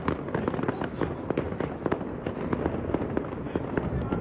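Fireworks and firecrackers going off in large numbers: a dense, unbroken crackle of overlapping bangs over a steady low rumble.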